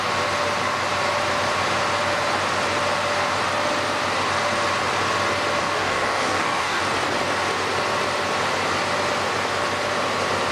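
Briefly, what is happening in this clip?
Engine of the tree-felling machinery running steadily, an even, unchanging drone with no revving.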